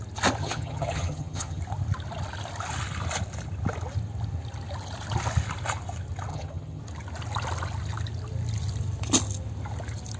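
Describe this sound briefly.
Water sloshing and trickling as a wet cast net is hauled out of a shallow muddy pond and drips on the bank.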